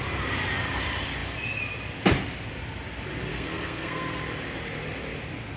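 Steady background road-traffic noise, with one sharp knock about two seconds in.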